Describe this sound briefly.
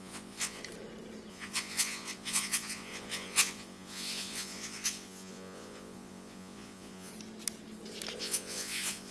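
Sharp metallic clicks from a brass-framed 1851 Colt Navy .44 cap-and-ball revolver as its action is worked by hand.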